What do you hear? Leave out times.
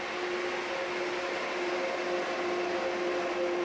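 DB Cargo class 152 electric locomotive hauling a long container train past on the near track, running in toward a stop signal. The train noise grows steadily louder over a steady hum.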